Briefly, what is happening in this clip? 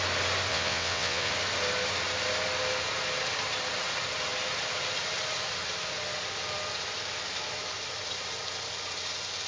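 Tractor pulling a 26-foot Landoll VT 7431 vertical tillage tool at about 8.5 mph and 3 inches deep. The engine runs under load while the disc gangs and rollers grind through the soil.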